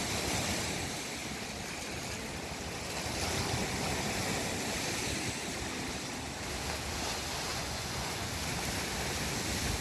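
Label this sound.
ocean waves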